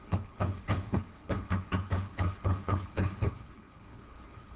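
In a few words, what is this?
hammer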